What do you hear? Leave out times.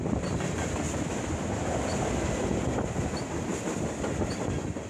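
CN freight train's tank cars rolling past: a steady rumble of steel wheels on rails with repeated clacks over the rail joints.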